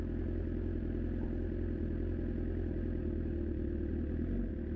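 BMW S1000RR's inline-four engine idling steadily.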